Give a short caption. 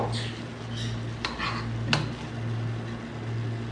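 A wooden spatula stirring and turning half-cooked basmati rice in a pot, its water cooked off, with soft scraping and several sharp knocks against the pot. A faint sizzle and a steady low hum sit underneath.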